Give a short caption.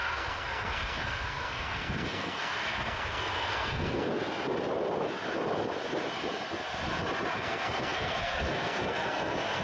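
Twin jet engines of a Boeing 737 running at low taxi power while the airliner turns on the runway, with gusts of wind buffeting the microphone.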